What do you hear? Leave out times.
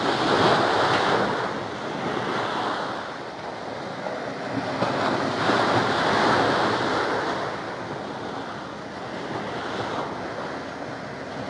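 Sea surf breaking and washing up the beach to a seawall.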